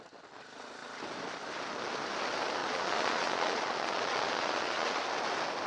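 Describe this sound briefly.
Dirt bike ridden along a gravel track: engine noise mixed with wind rushing over the microphone, a dense roar that swells and fades several times.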